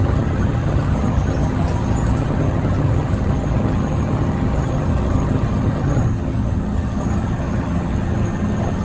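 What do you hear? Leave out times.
Scania OmniCity single-deck bus heard from inside the passenger saloon while on the move: a steady low engine and drivetrain drone with road noise.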